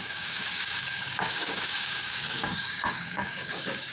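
Butter melting and sizzling in hot oil in a nonstick pan: a faint steady hiss with a few sharp pops.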